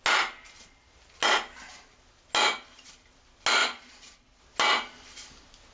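Wooden mallet striking the end of an oak axe handle, about six blows a little over a second apart, each a short sharp knock. The head hangs below the handle, so each blow drives the handle deeper into the axe eye.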